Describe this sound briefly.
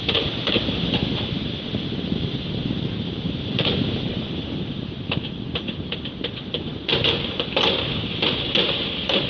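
Fireworks going off: a few scattered sharp bangs.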